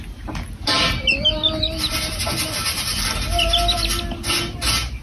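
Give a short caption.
A baby chick peeping in short, high calls now and then, over soft rustling and small clicks as it nestles against the kittens' fur.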